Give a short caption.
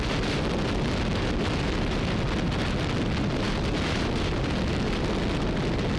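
Loud wind noise on the microphone of a vehicle driving along a sandy dirt road, over the steady noise of its engine and tyres.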